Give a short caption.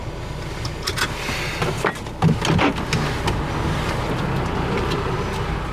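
Car door sounds over a low steady hum.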